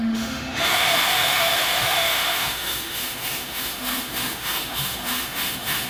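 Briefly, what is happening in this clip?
Green coffee beans pour out of the hopper into the drum of a Loring 15k Falcon roaster.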